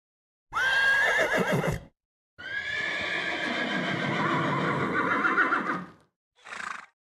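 Horse whinnying twice: a short whinny that jumps up in pitch and wavers, then a longer one that wavers and slides, followed by a short burst near the end.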